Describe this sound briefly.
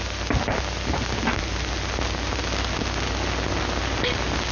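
Steady hiss and low hum of an old 1930s film soundtrack, with scattered crackles and pops.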